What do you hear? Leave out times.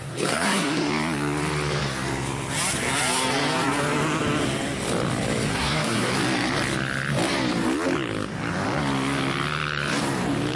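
Motocross dirt bikes racing past, their engines revving hard and dropping back as they shift and brake, the pitch rising and falling again and again with several bikes often heard at once.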